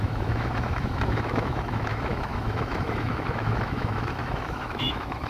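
Royal Enfield Super Meteor 650's parallel-twin engine running steadily at cruising speed, with a steady rush of wind on the microphone.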